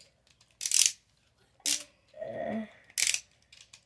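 Three short raspy plastic rasps about a second apart, from a Beyblade top and its launcher being handled and fitted together.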